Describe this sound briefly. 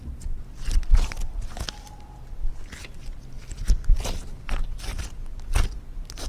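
Thick pink slime, with clay, eyeshadow and glitter mixed in, being squished, folded and stretched by hand, giving dense, irregular sticky clicks and pops as air pockets burst.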